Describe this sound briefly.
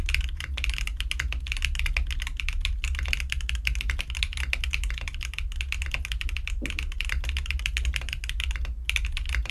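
Fast, continuous typing on a QK60 custom mechanical keyboard with lubed Strawberry Milk tactile switches, an aluminium plate, a non-flex-cut PCB and no foam, the keys clacking in a dense rapid stream.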